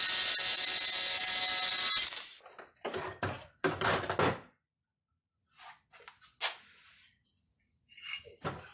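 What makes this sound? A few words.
jigsaw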